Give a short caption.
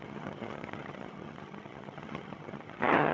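Steady hiss.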